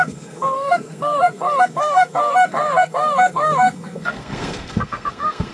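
A quick run of about a dozen loud goose honks, about three a second, each rising and falling in pitch, which stops about three and a half seconds in. A few fainter honks follow near the end.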